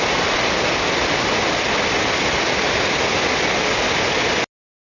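Fast white-water mountain river rushing over boulders: a steady, even rush of water that cuts off abruptly near the end.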